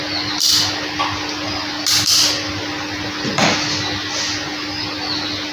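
A few sharp plastic clicks, two in quick succession about one and a half seconds in, then a duller knock as a red emergency-stop button is handled and set down on the bench. A steady low electrical hum runs underneath.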